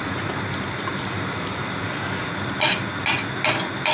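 Hot oil sizzling faintly in a kadhai with asafoetida just added; near three seconds in, a metal spatula starts stirring, scraping and knocking against the pan in a few quick strokes.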